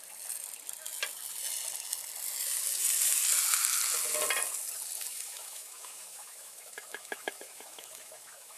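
Sweet potato mash sizzling in hot butter in a cast-iron skillet as a spatula scrapes under it and lifts it out. The sizzle swells about two and a half seconds in and then fades, followed by a few light knocks near the end.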